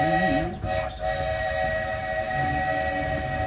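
Narrow-gauge steam locomotive's whistle blowing several notes at once in long blasts, with two short breaks a little over half a second in, then cutting off near the end.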